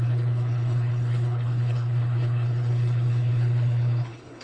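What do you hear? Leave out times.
South Bend 9A metal lathe running under its 3/4 horsepower, 1725 RPM Grizzly electric motor, a steady low hum.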